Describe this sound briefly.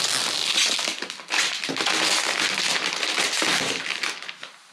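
Protective plastic wrap being peeled and crinkled off a new laptop.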